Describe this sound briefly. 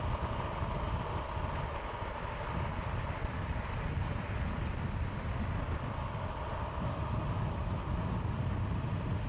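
Longboard wheels rolling fast on asphalt.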